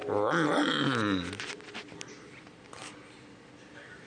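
A drawn-out voice-like call about a second long, rising then falling in pitch, over the faint steady hum of a running Igloo countertop ice maker.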